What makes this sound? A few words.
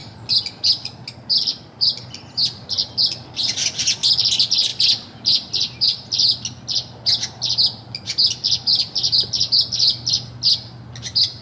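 birds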